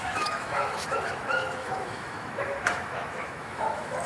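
Dogs yipping and whining while they play, short high calls scattered throughout, with a couple of sharper barks.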